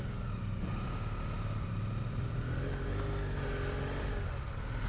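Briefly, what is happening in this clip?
Motorcycle engine running under way.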